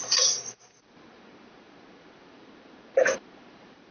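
Two short, sudden noises from a person's microphone carried over a video call, one right at the start and one about three seconds later, with near silence between them.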